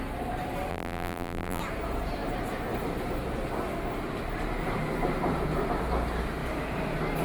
Taipower Building Station, Taipei City - SoundWalk
Taipei City, Taiwan, 7 December 2012, 16:16